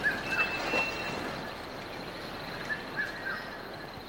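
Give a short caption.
Rainforest ambience.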